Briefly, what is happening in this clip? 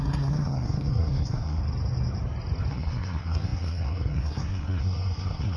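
Insects chirring in a pulsing high buzz that drops out briefly now and then.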